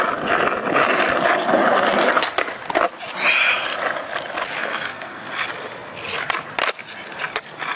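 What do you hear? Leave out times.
Skateboard wheels rolling over rough asphalt and concrete, with several sharp clacks of a board popping and landing.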